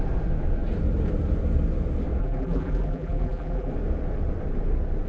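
Steady low rumble inside the cab of a Hino heavy tractor-trailer truck: diesel engine and road noise while driving.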